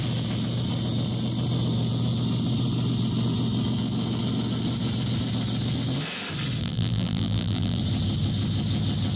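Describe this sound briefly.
Cammed Ford 351 V8 running through a mocked-up dual exhaust with an X-pipe and Cherry Bomb Extreme mufflers, without turndowns. It idles steadily.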